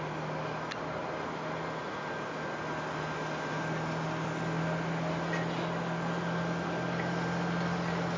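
Airbus A330 twin-engine jet airliner on final approach to land, its engines giving a steady hum with a faint high whine that grows slowly louder as the plane nears.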